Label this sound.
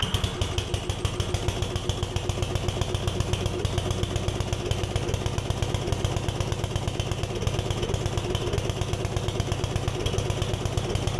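tractor engine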